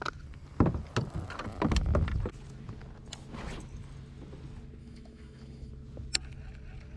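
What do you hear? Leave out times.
Gear knocking and clattering against a plastic kayak hull as fishing tools are handled.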